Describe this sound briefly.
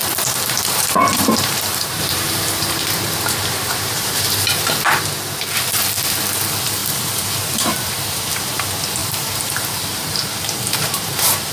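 Sardine omelette patties sizzling in oil in a nonstick frying pan.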